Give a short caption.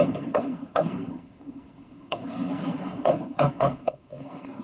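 Pen writing on an interactive whiteboard screen: faint scratchy strokes broken by sharp taps as each symbol goes down.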